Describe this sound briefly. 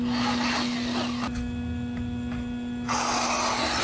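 1/8-scale brushless RC buggy with a 1900 kV motor on 4S, driven on dirt: repeated bursts of electric motor whine and tyres spraying dirt as it accelerates and slides, with a steady hum underneath.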